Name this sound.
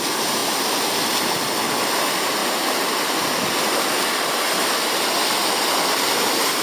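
ocean surf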